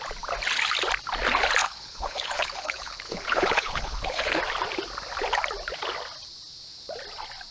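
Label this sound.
water splashing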